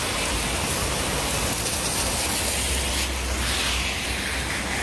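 Steady rushing noise of a swollen, flooding river, with wind buffeting the microphone and adding a low rumble.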